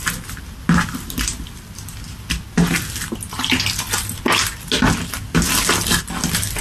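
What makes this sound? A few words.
slime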